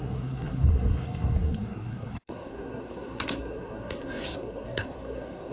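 A few dull low thumps, then a handful of sharp single clicks of laptop keys over a faint steady hum.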